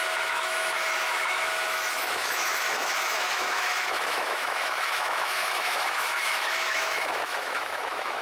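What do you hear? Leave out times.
Heavy construction machinery running: a steady whine of several high tones over a hiss.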